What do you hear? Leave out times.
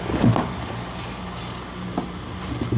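Baby minks squealing in play.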